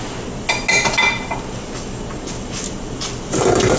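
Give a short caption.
Stainless steel stand-mixer bowl clinking and clanking against the mixer's metal base as it is unlocked and lifted off.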